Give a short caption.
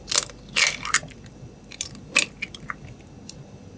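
Eggs being cracked over a bowl.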